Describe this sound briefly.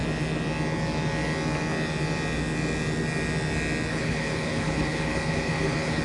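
Corded electric dog-grooming clippers running with a steady buzz as they shave down a dog's long coat.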